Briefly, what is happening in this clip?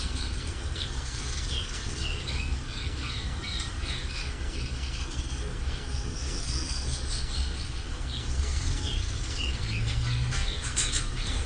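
Small birds chirping over and over in quick falling notes, in clusters throughout, over a steady low rumble.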